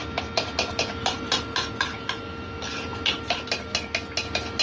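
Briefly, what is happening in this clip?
Metal spoon clinking against the side of a ceramic bowl while stirring cream and water together.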